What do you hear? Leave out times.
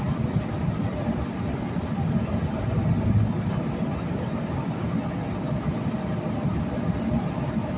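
Steady low rumble of a city bus's engine and running gear, heard from inside the moving bus.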